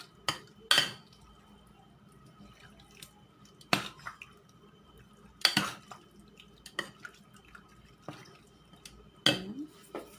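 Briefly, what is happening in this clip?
Metal utensils clinking against a glass bowl as wet, batter-coated chicken pieces are stirred and lifted. About ten sharp, irregular clinks.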